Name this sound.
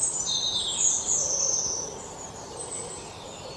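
birds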